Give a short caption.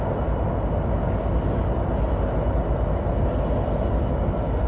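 Class 66 diesel locomotive's two-stroke V12 engine running as it hauls a container train slowly towards the listener, a steady low rumble that grows gradually louder.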